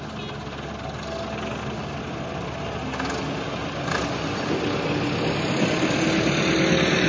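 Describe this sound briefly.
Diesel tractor engine working under load hauling sand, its revs and loudness rising and falling several times.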